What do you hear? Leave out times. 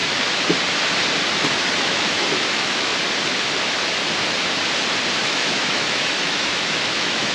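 A steady, even rushing noise that holds at the same level throughout.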